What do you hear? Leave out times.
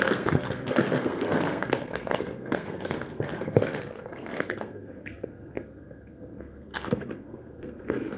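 Plastic snack-chip bag crinkling as a hand opens it and rummages inside.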